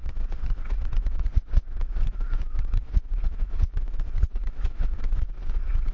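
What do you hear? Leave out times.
Wind rumbling on a helmet-mounted GoPro Hero3 microphone as a mountain bike rolls fast downhill over loose gravel and stones, with constant small knocks and rattles from the tyres and bike over the rocks.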